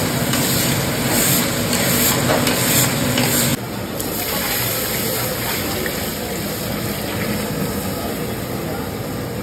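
A spiced mixture frying in a large iron kadhai, with a steady low rumble under it. About three and a half seconds in there is an abrupt cut to a quieter, even rush as water is poured into the kadhai.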